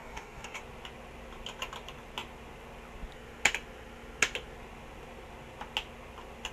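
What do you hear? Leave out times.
Keystrokes on a Tandy TRS-80 Color Computer 2 keyboard as a command is typed out: scattered, irregular key clicks, a few louder than the rest, over a faint steady hum.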